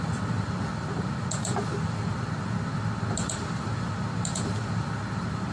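Three faint computer mouse clicks over near silence, each a quick pair of ticks, about a second and a half, three and a half and four and a half seconds in.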